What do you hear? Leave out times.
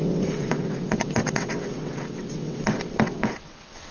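A tortoiseshell cat growling low and steadily.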